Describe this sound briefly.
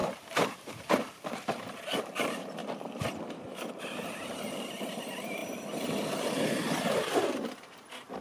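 Radio-controlled off-road trucks driving on loose dirt and gravel: motor whine and tyres scrabbling.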